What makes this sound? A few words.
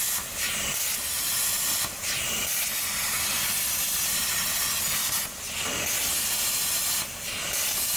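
plasma cutter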